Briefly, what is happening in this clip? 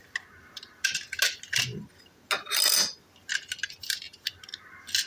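Small plastic toy train parts being handled and taken apart: scattered light clicks and taps.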